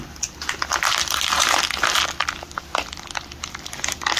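Clear plastic zip-lock bag of air-gun slugs crinkling as it is handled, a scatter of irregular sharp crackles, loudest just before the end.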